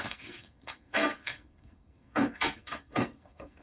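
Tarot cards being handled on a table: a string of short snaps and rustles as cards are picked up and laid down, with a busier run of them past the middle.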